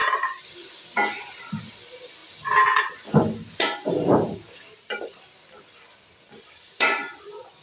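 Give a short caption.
Wooden spatula stirring potato wedges and peas in a metal pot of frying onion-tomato masala.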